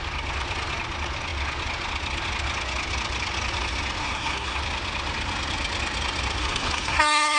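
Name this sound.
diesel locomotive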